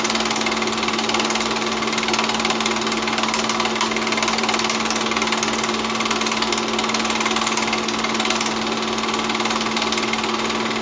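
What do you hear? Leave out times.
Film projector running, a steady, rapid mechanical clatter over a constant hum.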